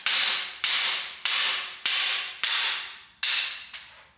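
A hammer striking the steel driver bar of a cam bearing tool, about six ringing metallic blows roughly 0.6 s apart, each fading before the next. The blows are knocking a worn camshaft bearing out of a GM LS V8 engine block.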